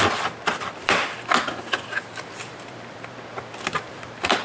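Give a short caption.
Irregular clicks, knocks and scrapes of a Lenovo IdeaPad Flex 14 laptop's plastic and metal case being handled on a bench, turned over and its lid opened.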